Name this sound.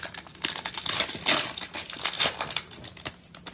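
card pack wrapper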